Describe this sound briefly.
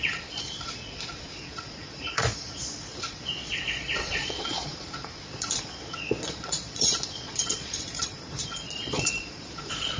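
Short bird chirps repeating over scattered sharp clicks and scraping.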